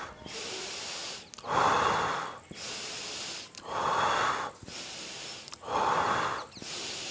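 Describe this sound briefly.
A man breathing deeply and deliberately in and out in a chest-breathing exercise.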